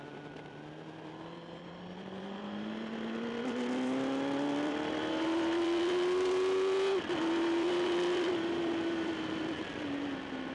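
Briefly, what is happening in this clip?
Sport motorcycle engine heard from an onboard camera under the fairing, its revs rising and falling through the corners.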